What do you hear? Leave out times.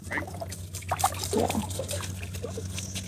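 Wolfdog wading through shallow river water and stepping out onto the bank: light splashing and scattered steps, over a steady low hum.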